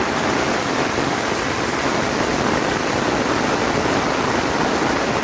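Heavy rain pouring down, a steady loud hiss of a downpour on leaves and fields.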